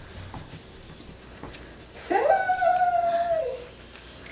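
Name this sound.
dog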